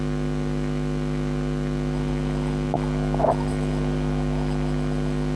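Steady electrical mains hum on the recording, with one sharp click about two and a half seconds in and a short faint noise half a second later.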